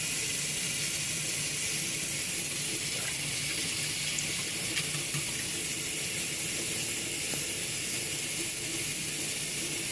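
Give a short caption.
Steady hiss of water running from a bathroom sink tap.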